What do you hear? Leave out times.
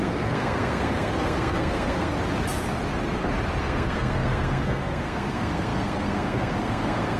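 City road traffic at a junction: a steady wash of car and truck engines and tyres on the road.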